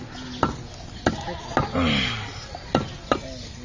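A butcher's cleaver chopping goat meat into pieces on a wooden log block: five sharp, unevenly spaced chops.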